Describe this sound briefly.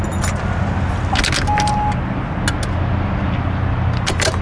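Car keys on a coiled keychain jingling and clicking in several short bursts while they are handled, over a low steady hum.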